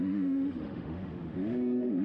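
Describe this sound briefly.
Kawasaki KX250 four-stroke single-cylinder motocross engine, heard up close from on the bike, revving hard under race throttle. Its pitch climbs and falls again and again through gear changes.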